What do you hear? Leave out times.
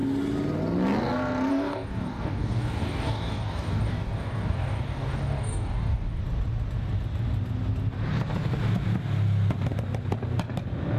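Sports car engines driving past one after another, among them a McLaren and a De Tomaso Pantera V8, with two spells of rising revs as cars accelerate away.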